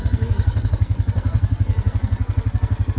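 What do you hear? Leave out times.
Small engine of a ride-on vehicle running steadily at low speed with an even pulse.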